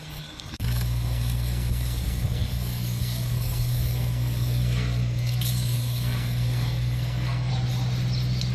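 A steady low hum sets in abruptly about half a second in and holds evenly.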